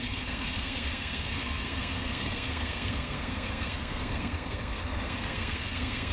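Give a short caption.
Loud, steady wind rush of skydiving freefall buffeting a helmet-mounted camera's microphone.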